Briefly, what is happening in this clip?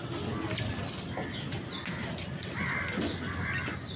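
House crows feeding from a plastic bowl: many sharp clicks of beaks pecking and tapping.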